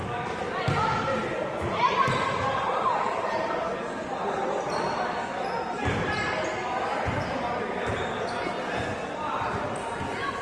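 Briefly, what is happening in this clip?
Basketballs bouncing on a hardwood gym floor, a run of short knocks, under indistinct shouting and chatter from many players. All of it echoes in a large gym.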